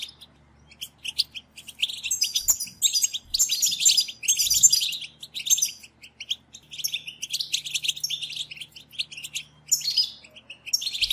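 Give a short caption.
Several European goldfinches twittering in rapid, high, overlapping chirps, the goldfinch chatter that keepers call batbata. The chirping comes in long bursts broken by short pauses.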